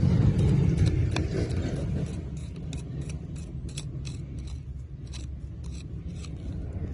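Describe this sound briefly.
A thin stick scraping and picking through loose, gritty soil, with many quick ticks of crumbling grains.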